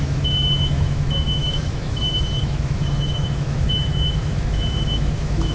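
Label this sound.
reversing alarm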